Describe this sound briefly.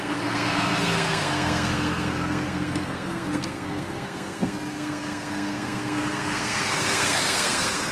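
Car driving down a road, heard from inside the cabin: steady engine and tyre hum.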